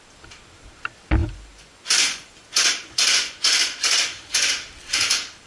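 A rented airsoft rifle firing about eight single shots, roughly two a second, starting about two seconds in. Just before them comes one heavy thump, the loudest sound.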